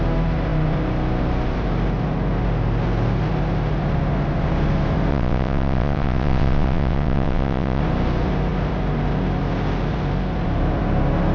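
Motorcycle engine running steadily, with road noise, as it rides along.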